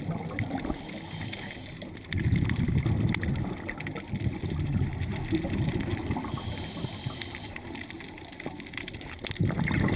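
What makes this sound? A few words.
scuba bubbles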